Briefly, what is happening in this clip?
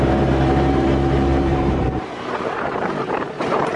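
Polaris RZR side-by-side engine under way on a dirt road.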